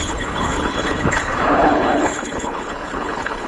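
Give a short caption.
Mountain bike ridden on a dirt and rock trail, heard close up: tyre noise with many small clicks, knocks and rattles from the bike over bumps.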